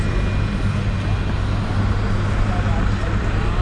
Marktplatz, Halle (Saale), Deutschland - market walk
walking over a small market at Marktplatz Halle, Monday morning
(Sony PCM D50, Primo EM172)